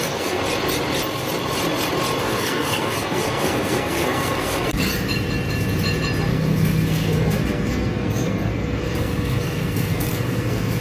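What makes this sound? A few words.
metalworking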